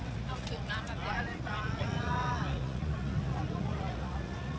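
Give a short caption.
Busy city street: a steady low rumble of road traffic under bursts of people talking close by.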